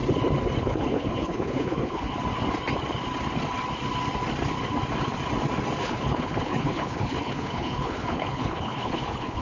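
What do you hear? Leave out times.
Diesel-hauled passenger train running along the track, heard from a carriage: a steady rumble of wheels on rails.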